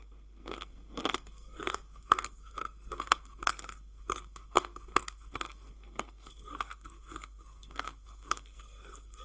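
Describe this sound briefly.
Dry blue Ural clay being bitten and chewed: a fast run of sharp crunches.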